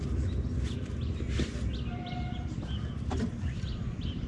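Small birds chirping in short, repeated calls over a steady low rumble, with two sharp clicks, about one and a half seconds in and again past three seconds.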